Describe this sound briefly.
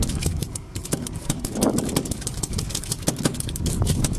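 Fishing boat's engine running steadily with a heavy low rumble and irregular clattering.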